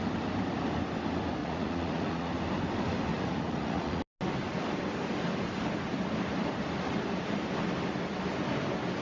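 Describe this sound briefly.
Waterfall plunging into its pool: a loud, steady rush of falling water.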